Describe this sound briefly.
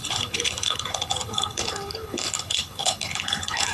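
Close-up chewing of dry roasted rice: a dense run of sharp, crisp crunches and clicks, with light clinks of tableware.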